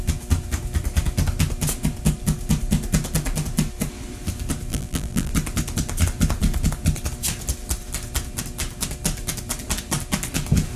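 Hacking massage (tapotement): loose-fingered chopping strokes of both hands on bare shoulders and upper back, a rapid, even run of dull thuds, several a second.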